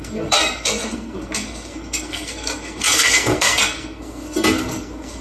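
Saladmaster stainless-steel pan and lid being handled: a string of light metal clinks and knocks, irregularly spaced.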